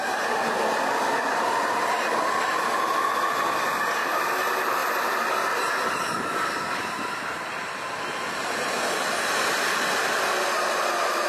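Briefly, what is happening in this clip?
JR electric commuter trains running through a station cutting, wheels rumbling on the rails.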